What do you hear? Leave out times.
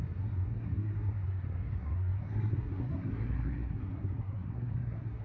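Motorcade of police motorcycles and SUVs driving past: a steady low rumble of engines and tyres.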